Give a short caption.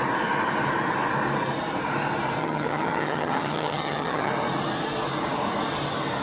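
Handheld gas torch burning with a steady rushing hiss of its flame.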